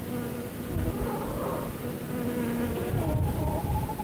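Honeybee buzzing faintly as it flies close by, its hum wavering in pitch. A few low thumps come about a second in and again near the end.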